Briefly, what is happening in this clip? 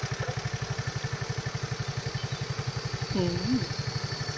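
A motorcycle engine idling with a fast, even beat.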